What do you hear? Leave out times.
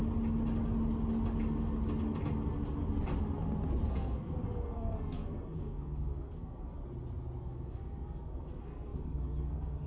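A route bus's engine heard from inside the cabin, running on the road with a heavy low rumble. Its pitch rises and falls through gear changes.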